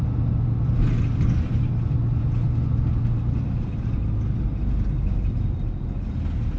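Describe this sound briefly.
KK-MJ26HF diesel bus engine running.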